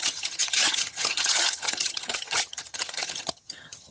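Foil wrapper of a Pokémon trading card booster pack crinkling as it is torn open by hand, a dense crackle that thins out near the end.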